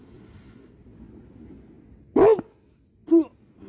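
Two short, sharp voiced cries about a second apart, the first one louder, over faint background noise.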